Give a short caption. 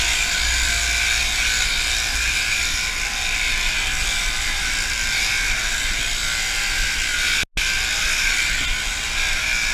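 Electric sheep-shearing handpiece running with a steady whir while shearing a lamb's fleece.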